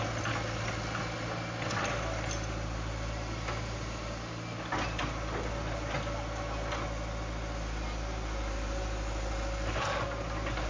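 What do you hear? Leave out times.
Excavator's diesel engine running steadily as it works, with scattered knocks and clanks over the drone.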